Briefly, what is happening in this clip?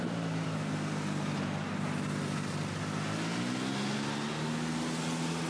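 Road traffic noise.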